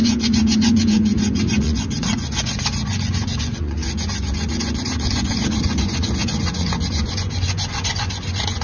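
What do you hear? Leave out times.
Dry rubbing and scraping of hands and tools against the metal brake parts of a truck's wheel end.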